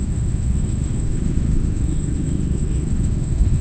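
Insects chirring in a high, steady trill with a fast, even pulse, over a low background rumble.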